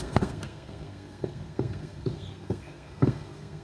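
A handful of faint, scattered plastic clicks and taps from ink cartridges being handled at the inkjet printer's empty cartridge carriage, the last two a little louder.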